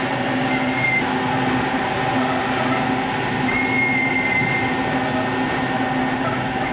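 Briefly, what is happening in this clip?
Two-roll rubber mill running, its steel rolls working a sheet of reclaimed butyl rubber.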